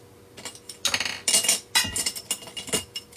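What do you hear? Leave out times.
Makeup brushes and cosmetic items being handled and rummaged through: scattered light clicks.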